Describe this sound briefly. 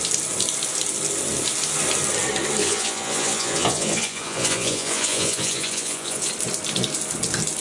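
Steady rush of water from a handheld bathtub shower sprayer running into the tub while the water is adjusted to lukewarm.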